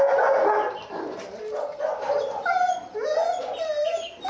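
Hmong bobtail dogs whining and howling in a run of high, wavering cries, one after another.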